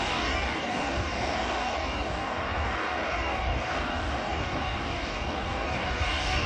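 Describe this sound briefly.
Airliner engines running.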